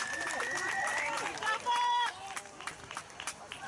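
A long, steady whistle blast for about the first second, likely a referee's whistle on a rugby pitch, over sideline chatter. A short, louder pitched call follows about halfway through.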